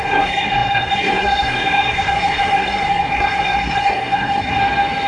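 Tram running through a tunnel, heard from on board: a low rumble of wheels on rails with a steady high-pitched whine over it.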